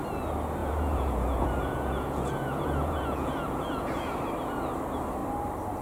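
Birds calling in quick runs of short chirps, mostly in the first half, over the low, steady drone of a high-flying single piston-engine light aircraft (Cessna U206F Stationair), which fades a little past halfway.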